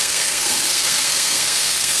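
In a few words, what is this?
frying steak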